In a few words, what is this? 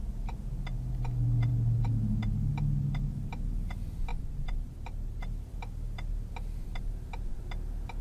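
turn signal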